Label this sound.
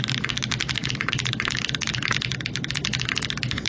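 mechanical keyboard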